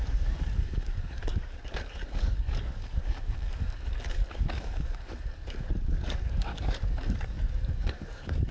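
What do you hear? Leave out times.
Mountain bike descending a dry dirt trail at speed: a heavy low rumble of wind on the microphone and tyres on dirt, with frequent sharp clicks and rattles from the bike jolting over bumps.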